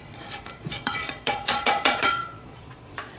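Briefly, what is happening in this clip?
Kitchenware clinking: a few faint clicks.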